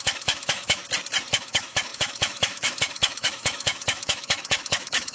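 1886 Benz Patent-Motorwagen single-cylinder engine running on its own at a steady idle, an even fast beat of about six strokes a second. It is firing every cycle, not hit-and-miss.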